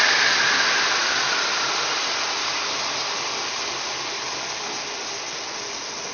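Electric RC helicopter (Alzrc Devil 420 Fast) spinning down on the ground: the whine of its motor and drivetrain sinks steadily in pitch and fades as the rotor slows.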